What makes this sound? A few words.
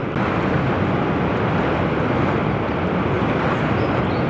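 river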